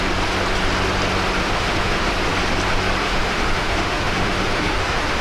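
Outboard motor pushing a small houseboat along at steady cruising speed: a constant low hum under a steady rushing noise.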